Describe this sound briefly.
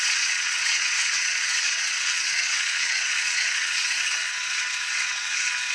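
ENCHEN Blackstone 3 three-head rotary electric shaver running while it is moved over the cheek and chin, cutting stubble. It makes a steady whine over a high hiss.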